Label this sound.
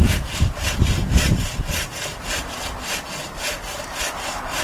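handsaw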